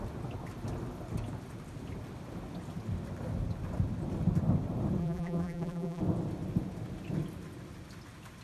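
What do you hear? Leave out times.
Steady rain falling during a thunderstorm.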